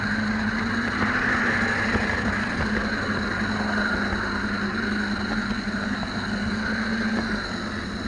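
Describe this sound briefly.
HO scale model train running along its track, heard up close from a camera riding on the train: a steady mechanical hum with a slightly wavering pitch.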